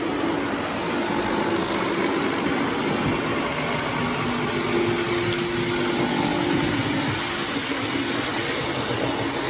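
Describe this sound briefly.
Model Re 4/4 IV electric locomotive and its coaches running around a model railway layout.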